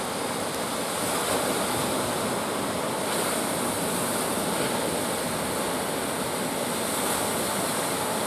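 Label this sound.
waves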